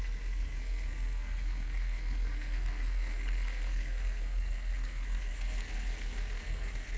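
An eight-wheeled armoured personnel carrier's engine idling close by, a steady, loud low rumble.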